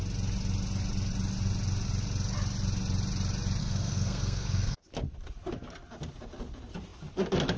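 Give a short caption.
Ride-on lawn tractor engine running steadily, in several clips joined by abrupt cuts, one of them with a steady hiss over the engine.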